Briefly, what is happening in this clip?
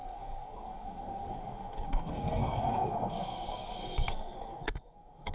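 Scuba diver breathing through a regulator underwater: a short hiss on each inhale.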